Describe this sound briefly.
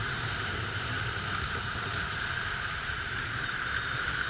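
Wind rushing over the camera microphone during a parachute canopy descent, with a steady high whistle.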